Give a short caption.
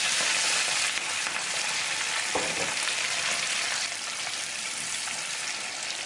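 Whole shell-on prawns sizzling in hot oil in a frying pan.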